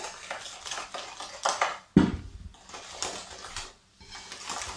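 A utensil stirring and scraping thick cookie dough of butter, sugar and egg around a glass mixing bowl, in irregular strokes, with one sharp knock about two seconds in.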